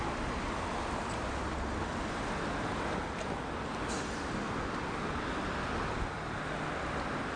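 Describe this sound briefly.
Steady road traffic from a busy multi-lane road alongside: cars and buses running past in a continuous rushing noise with a low rumble.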